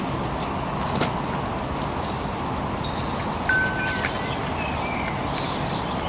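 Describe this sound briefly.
Mute swan stepping about on its nest of twigs and dry grass, giving a few snaps and rustles over a steady low background rumble. Faint small birds chirp.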